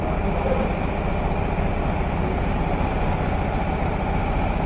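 An engine idling steadily: an even, fast low rumble with no change in speed.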